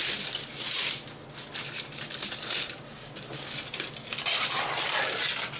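Aluminum foil being cut and handled: an irregular run of crackles and rustles, with a short lull about two and a half seconds in.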